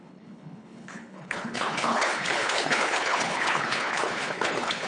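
Audience breaks into applause about one and a half seconds in: dense clapping with many sharp individual claps.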